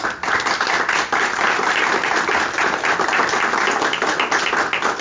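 Audience applauding, many hands clapping together in a steady, dense patter.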